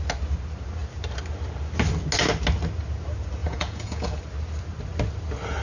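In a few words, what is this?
small parts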